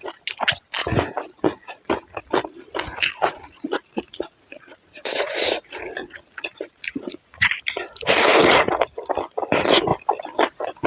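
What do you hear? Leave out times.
Close-up mukbang eating: a person chewing and biting food with crunchy, crackly bites, in an irregular run of short mouth noises and louder bites.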